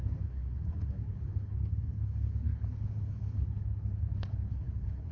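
Open safari vehicle driving, its engine and drivetrain a steady low rumble that eases near the end, with one sharp click about four and a half seconds in.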